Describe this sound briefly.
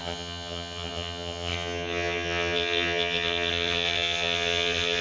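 Wood lathe running while a turning tool cuts the inside of a spinning olive wood box blank.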